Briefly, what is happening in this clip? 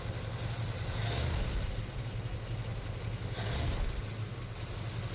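1970 Chevelle SS's 454 LS5 big-block V8 idling steadily.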